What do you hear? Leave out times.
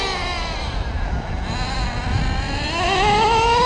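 HPI Firestorm 10T nitro RC truck's small two-stroke glow engine revving in three rising bursts.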